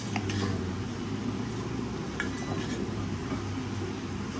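Metal spoon scraping and clicking against a plastic cup and paper funnel while spooning freshly blended ground white pepper, a handful of light clicks over a steady low hum.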